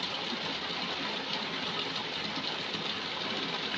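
Steady, even background noise with a machine-like rumble and no distinct events.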